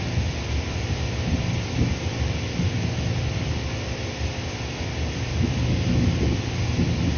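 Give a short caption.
Distant twin-jet airliner's engines at takeoff power on the takeoff roll: a deep, steady rumble.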